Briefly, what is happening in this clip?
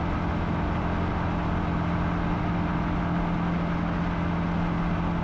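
Yamaha XSR155 single-cylinder motorcycle engine cruising on a steady note under heavy wind noise.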